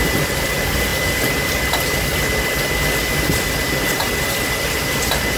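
Steady low hum of air conditioning, with a thin steady high tone above it and a few faint clicks and soft knocks.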